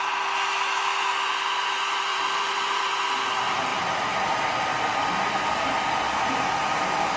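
Hand-held hair dryer running steadily, a continuous blowing sound with a faint steady whine; its tone changes slightly about halfway through.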